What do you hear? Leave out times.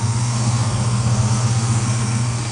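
Steady low electric hum from a drinking fountain that is stuck running.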